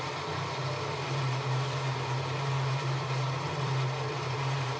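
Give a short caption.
Metal-cutting circular saw running under load while its blade is slowly fed down through a steel profile: a steady motor hum under the continuous noise of the blade cutting steel.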